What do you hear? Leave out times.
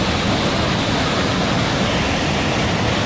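Steady rush of a waterfall in flood, heavy water pouring over rocks.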